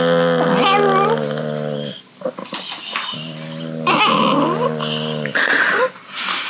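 A small pug-type dog making a low, steady 'rrrr' rumble in her throat, like a motorboat, in three long stretches with short breaks.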